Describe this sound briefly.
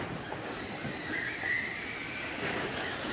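Radio-controlled dirt oval race cars lapping a clay track, their motors making a high-pitched whine that rises and falls as the cars pass, with a few sharp knocks as they hit the track or each other.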